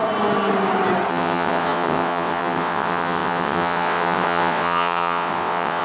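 Steady wash of city road traffic, many car engines and tyres blended together, with a faint rising engine tone about five seconds in.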